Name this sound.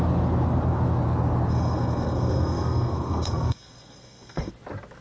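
blender cup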